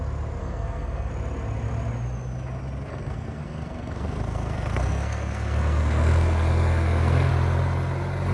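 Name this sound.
tractor engine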